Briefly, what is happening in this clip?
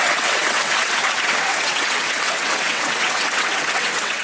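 Large audience of schoolboys applauding, with a few voices through the clapping.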